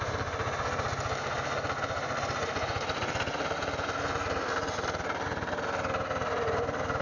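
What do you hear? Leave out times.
Single-cylinder diesel engine of a Quick Kronos two-wheel hand tractor running steadily as it drives the rotary tiller through soil.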